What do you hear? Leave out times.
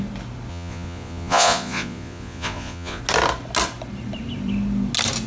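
Handling noise: several sharp clicks and knocks as the phone camera is carried and things are handled in a kitchen.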